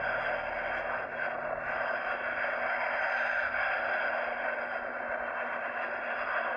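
Air India jet airliner's engines giving a steady rushing noise as it rolls along the runway.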